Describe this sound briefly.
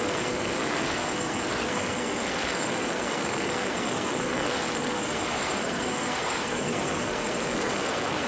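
Electric motor and propeller of a Multiplex EasyStar RC plane heard from a camera mounted on the airframe: a loud steady high whine over rushing air noise.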